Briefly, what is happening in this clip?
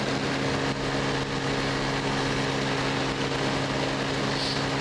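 Small aircraft engine running at a steady, unchanging pitch in flight, over a constant rush of wind.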